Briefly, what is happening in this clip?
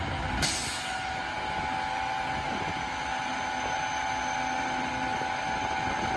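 Bucket truck's MaxxForce 9 diesel running steadily to drive the Altec boom's hydraulics as the boom raises, a constant drone with a steady whine on top.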